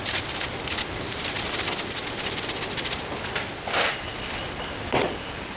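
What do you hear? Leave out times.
Moulding sand being riddled through a sieve into a metal moulding flask, falling as a fine steady patter of grains.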